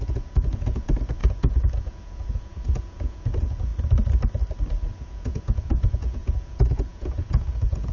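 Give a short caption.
Typing on a computer keyboard.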